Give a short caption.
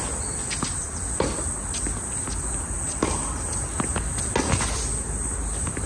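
Tennis rally.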